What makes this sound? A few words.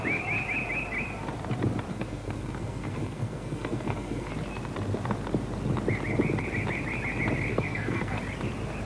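bird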